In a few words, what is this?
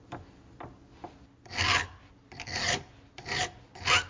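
metal file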